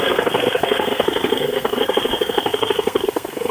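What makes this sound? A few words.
paramotor engine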